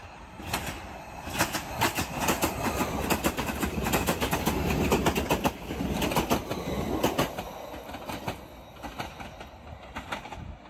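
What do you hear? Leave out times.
Class 755 diesel-electric multiple unit passing.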